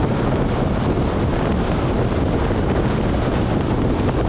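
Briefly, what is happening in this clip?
Steady wind and road noise of a car being driven, an even deep rush with no change throughout.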